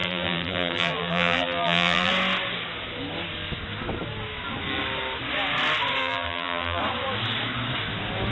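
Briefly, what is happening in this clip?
Ford Escort drift cars' engines revving hard, rising and falling again and again as the cars are thrown sideways through the corners, over a steady hiss of noise.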